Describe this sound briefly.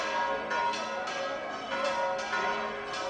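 Church bells pealing in rapid, repeated strokes, each ringing on into the next, over the murmur of a crowd.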